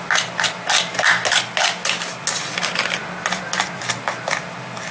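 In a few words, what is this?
clicks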